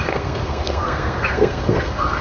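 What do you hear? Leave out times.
Farm animal calls.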